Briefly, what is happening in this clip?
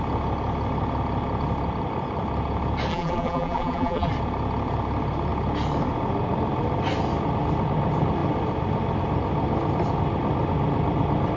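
Caterpillar C9 ACERT diesel engine of a 2004 Neoplan AN459 articulated bus running, heard from the rear seats.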